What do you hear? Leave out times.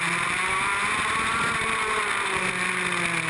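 Go-kart engine heard from on board the kart, revving up along the straights and dropping off into the corners.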